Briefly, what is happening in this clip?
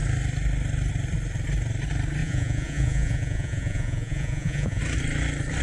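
ATC three-wheeler engine running under way, with heavy low rumble from wind on the microphone.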